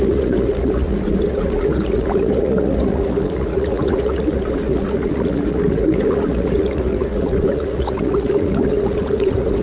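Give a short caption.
Aquarium water bubbling and gurgling steadily, a low, even sound with faint scattered ticks.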